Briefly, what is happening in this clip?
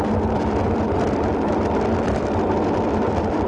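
Steady rush of wind over the microphone of a bike-mounted camera, mixed with the rolling hum of road-bike tyres on asphalt, at a riding pace that holds even throughout.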